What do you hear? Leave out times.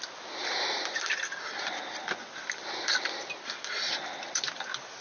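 People eating a meal: chewing and biting, with scattered short clicks and knocks.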